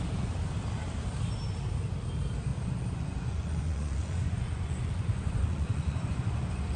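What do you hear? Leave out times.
Busy city street traffic: a steady rumble of motorcycles, cars and buses moving in congestion.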